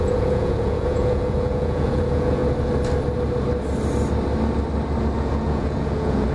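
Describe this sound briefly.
Cabin noise aboard a 2004 Gillig Low Floor 30-foot transit bus at road speed: a steady engine drone and road rumble with a steady whine over it.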